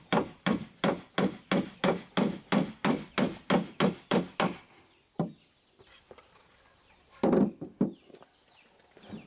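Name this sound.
woodworking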